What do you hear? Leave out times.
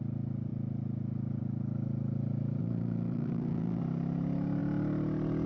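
Kawasaki Z650's parallel-twin engine through a Leo Vince EVO carbon exhaust, heard from the rider's seat on the move.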